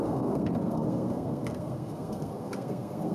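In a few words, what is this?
thunder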